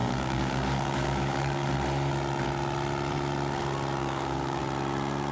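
Two diesel tractors chained back to back in a tochan pull, both engines at full throttle under heavy load. The result is a loud, steady engine drone whose pitch holds constant throughout.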